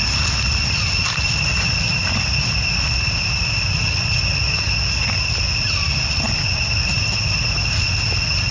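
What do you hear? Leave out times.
Steady outdoor insect drone, one high-pitched tone that does not vary, over a constant low rumble, with a few faint clicks.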